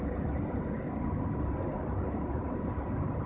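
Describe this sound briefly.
Small motor of a rotating display turntable running.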